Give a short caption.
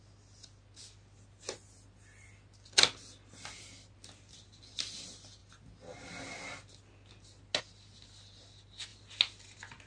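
A sheet of paper being handled, unfolded and refolded.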